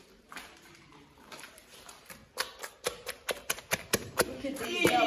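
A fast, regular run of sharp knocks, about four a second, starting about two and a half seconds in, with voices near the end.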